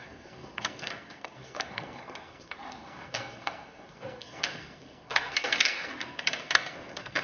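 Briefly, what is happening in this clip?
Tableware being handled: plates, cups, trays and cutlery clinking and knocking at irregular intervals.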